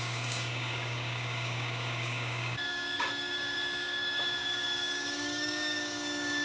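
Steady hum of shop power-tool motors running without cutting. A low hum stops abruptly about three seconds in and gives way to a steadier, higher whine made of several steady tones.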